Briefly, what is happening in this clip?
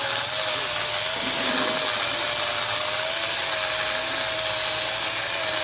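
A machine running steadily: a slightly wavering whine over a loud hiss.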